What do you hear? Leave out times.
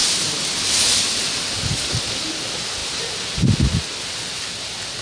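Bare feet walking on dry fallen leaves and dirt, a short rustle at each step at uneven intervals.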